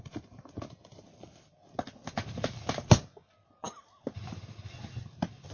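A dog chewing and tearing a cardboard box with its teeth: irregular crunching, ripping cardboard, with one sharp loud crack a little past two and a half seconds in.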